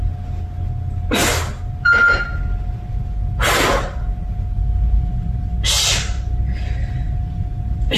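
A person breathing hard through a set of kettlebell chest presses: four sharp, forceful breaths about two seconds apart, one with each press. A short click with a brief ringing tone comes about two seconds in, under a faint steady hum.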